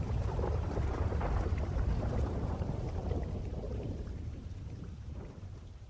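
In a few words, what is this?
thunder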